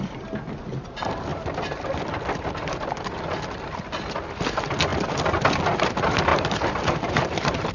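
Horse hooves clip-clopping on a stone-paved street, as of a horse-drawn carriage, with irregular knocks that grow louder from about halfway through.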